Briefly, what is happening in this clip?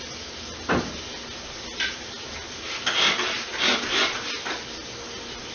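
Household background noise: scattered clicks and clatter over a faint steady hum.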